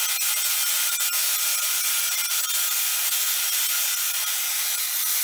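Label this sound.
belt sander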